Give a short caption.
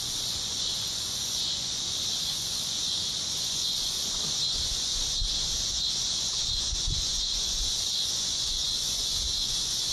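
Steady high-pitched insect chorus.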